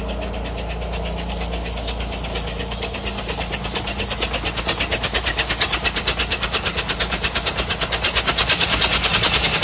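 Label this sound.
steam engine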